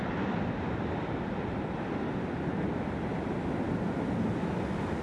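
Steady rushing roar of Mount Yasur's Strombolian eruption as an ash column rises from the crater, with no separate blasts or thuds standing out.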